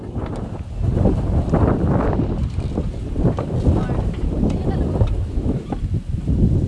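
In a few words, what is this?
wind noise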